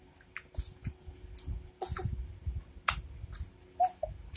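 A child chewing a mouthful of tomato with closed mouth: a dozen or so scattered wet clicks and smacks.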